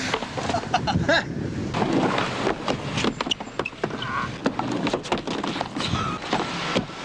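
Skateboard rolling, with a run of sharp knocks and clacks from the board.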